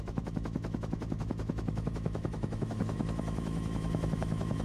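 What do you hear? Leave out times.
Helicopter rotor and engine, heard from aboard: a rapid, even chopping over a steady turbine whine.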